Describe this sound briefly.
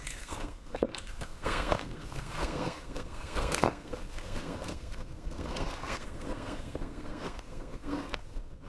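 Freezer frost being bitten and chewed close to the microphone: a dense, continuous run of crisp icy crunches and crackles.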